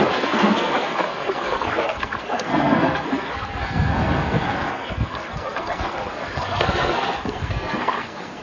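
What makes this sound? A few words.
sea waves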